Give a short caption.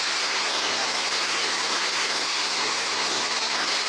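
High-velocity pet grooming dryer blowing a steady, loud rush of air through a dog's thick dry coat, forcing out loose hair and dead skin before the bath. A faint motor hum comes and goes under the hiss.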